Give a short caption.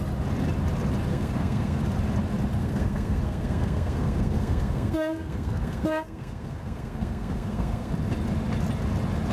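Rio Grande Southern Galloping Goose #7 rail motorcar running along the track, heard from the cab: its engine and wheels make a steady low rumble.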